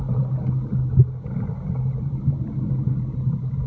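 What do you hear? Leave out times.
A motorboat's engine and propeller heard underwater as a steady low hum.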